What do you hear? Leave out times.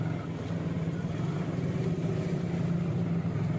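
Motor vehicle engine running steadily amid street traffic, a constant low drone with a fainter wavering higher note over it.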